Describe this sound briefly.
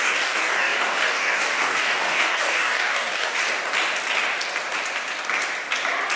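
A group of people applauding.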